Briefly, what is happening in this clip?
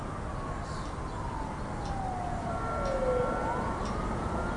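A siren wailing slowly over a steady low rumble.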